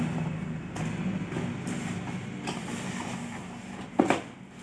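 Handling and rustling of cardboard packaging while unboxing, with a loud sharp double crack about three and a half seconds in, over a steady low hum.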